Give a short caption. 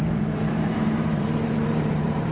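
High-performance powerboat engines running steadily at speed.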